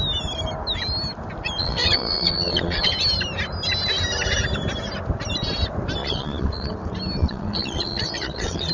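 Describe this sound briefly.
A flock of gulls calling nonstop while being fed, many short, high, wavering cries overlapping one another.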